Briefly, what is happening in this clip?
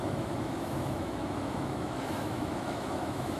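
Steady, even rumble of fishing-boat engines mixed with the wash of choppy water.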